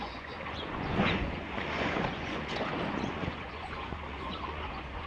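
Small stream running fast over shallow riffles, a steady rush of water, with a little wind noise on the microphone.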